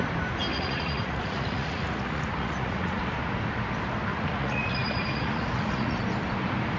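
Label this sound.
outdoor ambience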